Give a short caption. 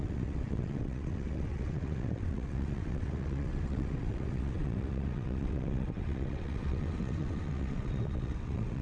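Steady wind rumble on the microphone and road noise from a Honda scooter being ridden at a steady speed, its small engine running underneath.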